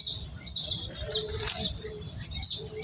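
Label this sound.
baby birds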